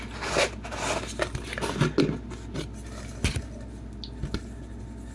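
Small folded paper slips rustling and shifting inside a clear plastic tub as it is handled and opened, then a hand rummaging among them to draw one, with a few light clicks and rustles that die down after about three and a half seconds.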